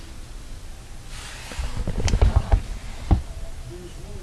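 Handling noise of a small portable speaker and its clear plastic box: a soft rustle, then a cluster of knocks about two seconds in and a single sharp click about a second later.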